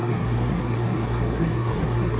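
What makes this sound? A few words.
cat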